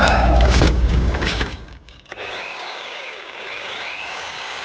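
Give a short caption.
Handling noise from a sabre saw and its power cable being hauled up, with irregular clattering knocks and scraping over a low rumble.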